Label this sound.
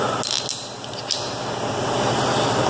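metal washers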